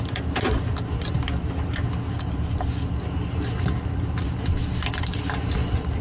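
Small, irregular clicks and light scrapes of a brass threaded fitting being turned by hand onto a brass drain valve.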